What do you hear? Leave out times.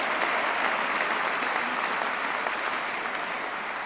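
A large audience applauding steadily.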